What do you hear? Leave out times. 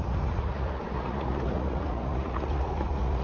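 Mountain bike ridden along a dirt trail, heard from a camera on the bike or rider: a steady rush of wind on the microphone and tyre noise, with a few faint clicks and rattles from the bike.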